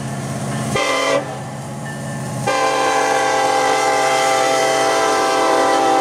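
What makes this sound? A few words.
train horn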